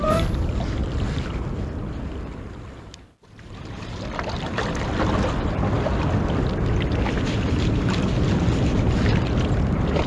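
Steady low rumble of waterside harbor ambience, water and wind, with a few faint clicks. It fades out to silence about three seconds in, then returns at the same level.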